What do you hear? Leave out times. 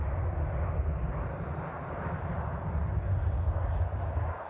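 Jet airliner engines running loudly.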